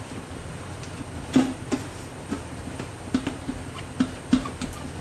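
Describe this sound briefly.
Silicone spatula scraping and tapping in a stainless steel bowl of cheesecake batter: irregular light taps.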